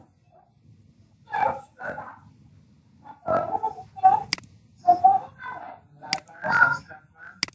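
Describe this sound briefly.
A person speaking in short broken phrases with pauses between them, and several sharp computer mouse clicks.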